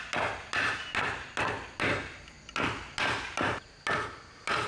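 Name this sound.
wood chopping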